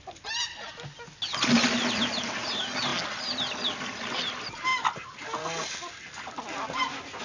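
Water from a garden hose running into a plastic bucket, starting about a second in, with chickens clucking around it.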